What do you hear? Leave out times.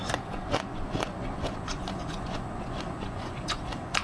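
Close-miked biting and chewing of a pink cheese-shaped jelly block, with irregular sharp, crackly clicks of the mouth and food throughout.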